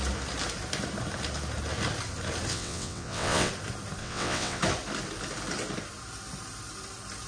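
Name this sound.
pasta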